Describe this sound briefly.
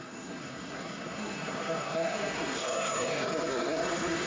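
CNC router spindle milling a metal plate.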